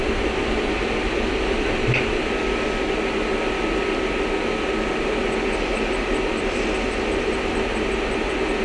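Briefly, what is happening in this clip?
Interior hum of an Ikarus 412 trolleybus standing still: a steady hiss and drone from its onboard fans and electrical equipment.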